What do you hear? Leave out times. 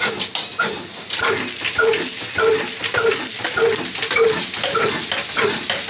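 Old black stationary diesel engine of 22–24 horsepower running steadily.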